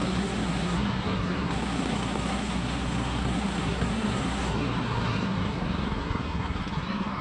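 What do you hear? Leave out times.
Small gasoline engine running at a steady speed.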